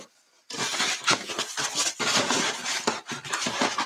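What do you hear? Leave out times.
Small cardboard boxes being handled and shifted on one another.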